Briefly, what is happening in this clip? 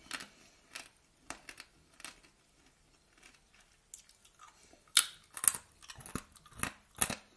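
Close-miked crunchy chewing of puffed crackers.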